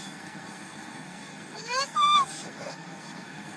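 A toddler's short, high-pitched two-part call, like her repeated "Daddy!", about one and a half seconds in, over the steady low hum of a car's cabin.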